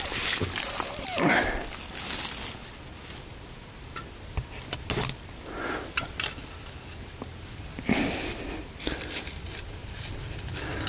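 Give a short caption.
Dry leaf litter and forest debris rustling and crunching in irregular bursts under hands, with handling noise and scraping as a granite rock is moved by hand.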